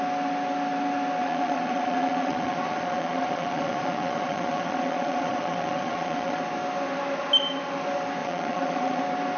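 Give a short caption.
CNC milling machine's axis drives whining steadily as the machine jogs to reset its Z zero, a dial-type Z setter in the spindle.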